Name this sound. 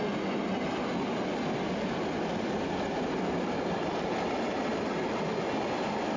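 freight train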